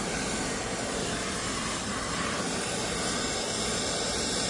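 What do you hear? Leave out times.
Brazing torch flame burning with a steady hiss while it heats a copper pipe joint.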